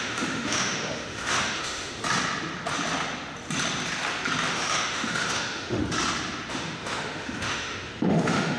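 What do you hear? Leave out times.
A drill team's rifles being slapped, snapped and struck in unison.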